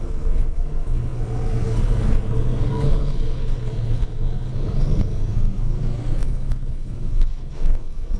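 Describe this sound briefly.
Inside a moving MAN NG313 CNG articulated bus with a Voith automatic gearbox: the engine and driveline run with a heavy low rumble that swells and eases as the bus pulls away and slows. Whines glide up and down in pitch over a steady hum.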